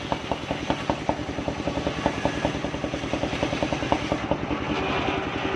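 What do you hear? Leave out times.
Engine-driven circular saw bench running with a steady fast beat while its large blade rips a soft kapok log lengthwise.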